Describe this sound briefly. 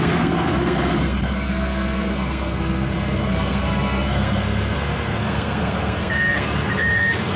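Komatsu PC195LC excavator's diesel engine running steadily under digging work.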